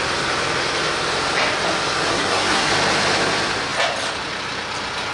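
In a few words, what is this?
tractor engine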